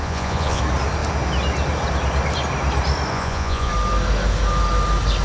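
Low, steady rumble of vehicles or machinery with scattered short high chirps; about three seconds in, a vehicle's reversing alarm starts beeping in long, evenly spaced beeps.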